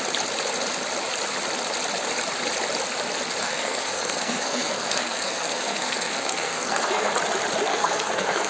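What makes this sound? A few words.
stream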